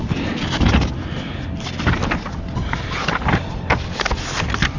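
Pages of a paper owner's manual being leafed through: a handful of short, irregular rustles and flicks.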